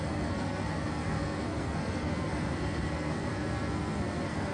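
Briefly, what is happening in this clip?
Trenitalia D445 diesel locomotive idling steadily at close range, a constant engine drone, while passenger coaches roll slowly past on the adjacent track.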